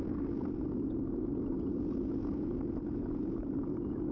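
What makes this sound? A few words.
bicycle riding noise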